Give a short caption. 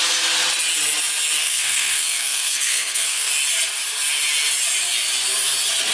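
A few knocks and handling clatter.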